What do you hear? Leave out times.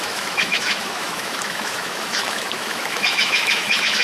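Wildlife ambience.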